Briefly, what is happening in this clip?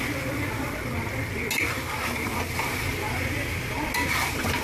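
Metal spatula stirring and scraping chicken and potatoes in thick masala in a steel kadai, with a few sharp clinks of spatula on pan, over a steady sizzle of the masala frying in oil.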